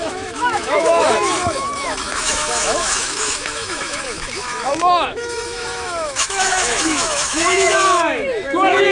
New Years, yelling, noisemakers, count down, distorted CEDARWOOD Lake Muskoka, 000101
New Years Eve countdown, outside, cold, small crowd (1999/2000). MiniDisc recorder with Sony ECM-DS70P.